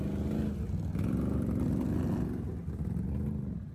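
Can-Am ATV engine running in mud, its pitch rising with throttle about a second in and easing off again, with other quad engines running close by.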